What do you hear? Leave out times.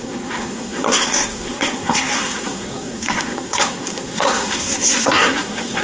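Close-miked eating sounds: a spoon and chopsticks clicking and scraping in a paper cup of rice, with soft chewing in between.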